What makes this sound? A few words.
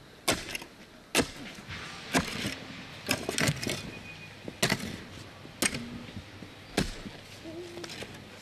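wood chopping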